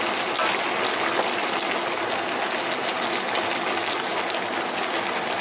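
Sliced bamboo shoots sizzling in a large stainless steel pot while a wooden spatula stirs them, a steady hiss with scattered small crackles and a sharper knock about half a second in.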